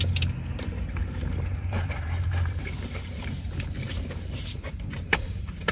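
Low steady hum inside a parked car's cabin, from the car running; it is strongest in the first half-second, then fades lower. A few faint clicks near the end.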